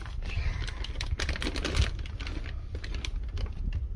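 Broccoli florets tipped from a plastic bag into a glass casserole dish: a string of irregular light clicks and taps, with the bag crinkling.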